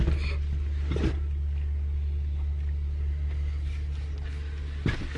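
Car engine idling steadily, heard from inside the cabin, with a few knocks as cardboard boxes are loaded into the cargo area behind the seats, the sharpest near the end.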